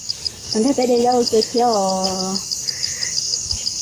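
A chirping insect calls in a fast, even pulse of about seven high chirps a second, with a steady high hiss behind it.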